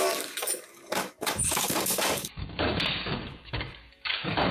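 Beyblade Burst spinning tops battling in a plastic stadium: a run of sharp, irregular clacks and knocks as the tops strike each other and the stadium wall, over the rattle of their spinning.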